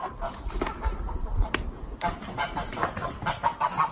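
Chickens clucking faintly, with one sharp click about one and a half seconds in.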